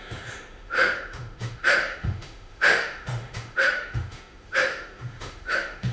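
A woman breathing hard from exertion, with sharp exhales about once a second as she works through kickboxing knee and rear-kick moves. A few soft thuds of bare feet tapping a wooden floor come in between.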